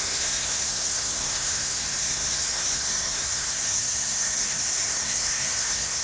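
Grain streaming steadily out of a Cornado grain spreader and pattering onto the pile in a steel bin: an even, high hiss that does not change.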